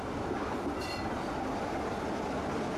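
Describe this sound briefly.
Tram running on rails, its wheels squealing with several high steady tones over a rumbling rolling noise.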